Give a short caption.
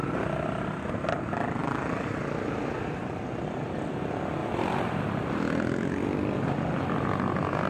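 Many dirt bike engines running together as a column of riders passes close by, a continuous dense drone.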